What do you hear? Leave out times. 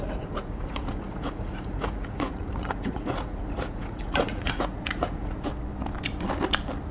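Close-miked chewing and biting of soft rice noodles and blanched vegetables.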